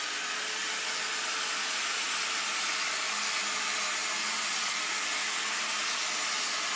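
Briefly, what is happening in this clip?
Electric angle grinder with a red abrasive wheel stripping rust off a cast iron wood stove part.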